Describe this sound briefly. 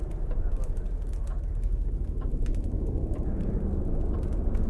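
Low, rumbling suspense drone of a horror film soundtrack, swelling and easing in slow waves, with faint scattered clicks over it.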